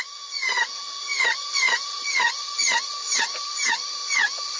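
Small handheld rotary tool with a fine drill bit spinning up and drilling a row of small holes in thin wood. Its motor whine dips in pitch about twice a second as the bit bites in and recovers as it lifts out.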